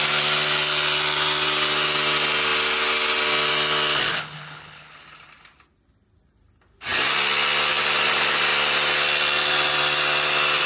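Handheld electric drill boring into a masonry wall, a steady motor whine. It winds down about four and a half seconds in, stops briefly, then starts again at full speed about seven seconds in.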